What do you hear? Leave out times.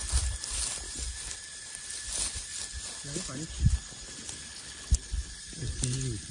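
Dry pine needles and leaf litter rustling and crackling as hands pick chanterelle mushrooms from the forest floor, in short irregular scrapes and snaps.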